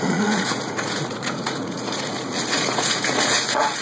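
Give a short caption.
Clear plastic parts bag crinkling and rustling as hands pull it open.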